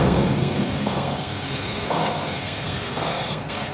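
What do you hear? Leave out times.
Compressed-air spray gun hissing as paint is sprayed.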